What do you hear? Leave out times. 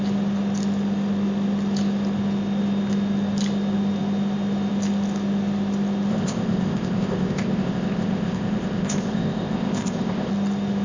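A person eating honey garlic chicken by hand: chewing and mouth sounds with scattered short, sharp clicks, over a steady low hum.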